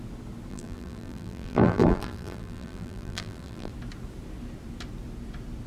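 A stainless-steel saucepan clunks twice, about a quarter second apart, about one and a half seconds in. Then a few faint soft clicks follow as a silicone spatula spreads the fudge mixture in a foil-lined pan.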